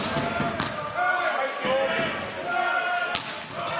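A volleyball being hit during a rally: two sharp smacks of hand on ball, about two and a half seconds apart, amid players' shouts and voices in the hall.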